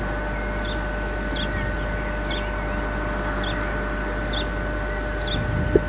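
A small bird repeating a short, high chirp about twice a second, over a steady faint whine. A few short knocks come near the end.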